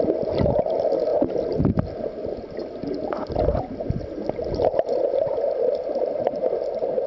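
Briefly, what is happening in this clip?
Muffled water noise around a camera held underwater: steady gurgling and sloshing, with a few sharp knocks.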